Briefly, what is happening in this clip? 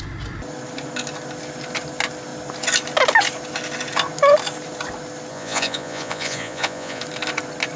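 SAS cables being handled and routed inside a server chassis: scattered light clicks and taps of connectors and cable against metal, with rubbing and a couple of short squeaks.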